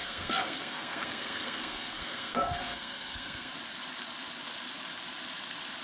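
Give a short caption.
Hot oil sizzling in a large metal pot over a wood fire, with a metal ladle repeatedly clinking and scraping against the pot through the first two-thirds. The sizzle settles to a steady hiss.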